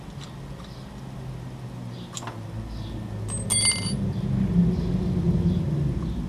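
A low engine rumble that grows steadily louder, with small metal clicks and one brief ringing metallic clink about three and a half seconds in as a motorcycle brake caliper is handled, and a dull thump near the end.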